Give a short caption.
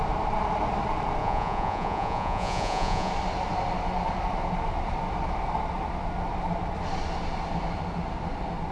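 Electric multiple-unit train heard from inside the carriage, running with a steady rumble of wheels on rail.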